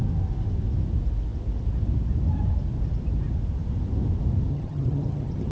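Wind buffeting the microphone, an irregular low rumble, with a brief faint high note about two and a half seconds in.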